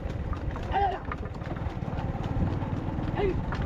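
Hooves of a pair of racing bulls striking the road at a run, with knocks from the wooden race cart they pull. A loud shout comes about a second in and a shorter call near the end.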